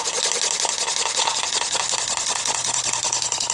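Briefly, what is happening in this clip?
Hands rubbing and scraping over a leather knife sheath.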